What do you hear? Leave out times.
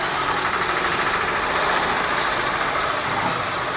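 A steady engine hum, as of a vehicle idling or traffic, with no sudden sounds.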